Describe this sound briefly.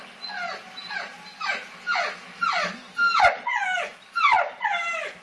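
English bull terrier whining.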